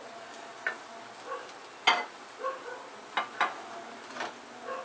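Aloo tikkis sizzling faintly on a tava just after the gas is turned off, while a metal spoon scrapes and clinks against the griddle as they are lifted out. The loudest clink comes about two seconds in, with two more close together a little after three seconds.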